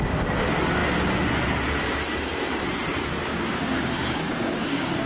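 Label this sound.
road traffic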